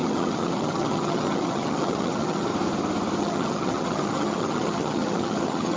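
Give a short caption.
Mobile rice-milling machine running steadily, its engine and mill giving a loud continuous drone while grain is being milled.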